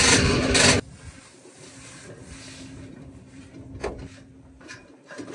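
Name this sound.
fuel hose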